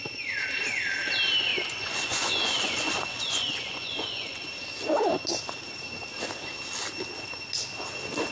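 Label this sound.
animal call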